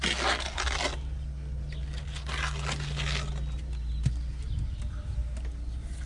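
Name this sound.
trowel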